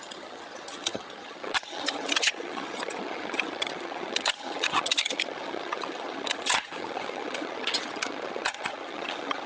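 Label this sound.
firewood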